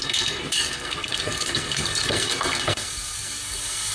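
Chopped shallots scraped with a spoon from a bowl into hot ghee in a small frying pan, with sharp clicks and taps. About three seconds in, this gives way to a steady sizzle of the shallots frying in the ghee.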